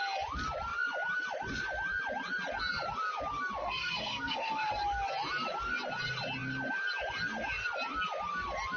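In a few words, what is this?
ambulance siren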